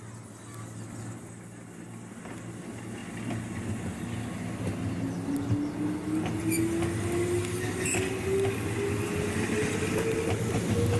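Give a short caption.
Nankai 21000 series electric train pulling away, its traction motor whine rising steadily in pitch as it picks up speed.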